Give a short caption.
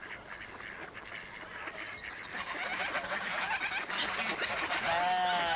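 Birds calling: a dense chatter of many small calls that grows louder.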